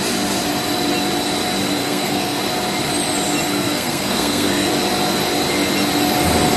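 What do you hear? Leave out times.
Steady hum and whir of a running plastic pipe extrusion line, with motors, extruder and cooling tank all running and several constant tones.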